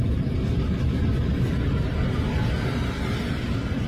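Steady low rumble with a fainter hiss above it.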